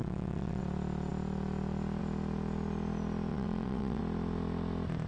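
Yamaha NMAX 2020 scooter's single-cylinder four-stroke engine idling steadily through a new Daytona GP-Taper Slash aftermarket exhaust. There is a short noisy disturbance near the end.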